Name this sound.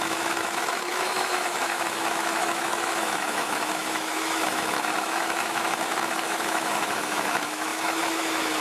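electric chainsaw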